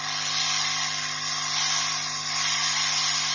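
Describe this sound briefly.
Hot-air rework station blowing a steady hiss of air over the motherboard to desolder a surface-mount chip.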